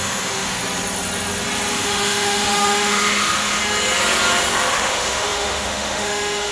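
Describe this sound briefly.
Thunder Tiger Mini Titan electric RC helicopter in flight: a steady whine of motor and rotor blades whose pitch swings up and down as it makes close passes.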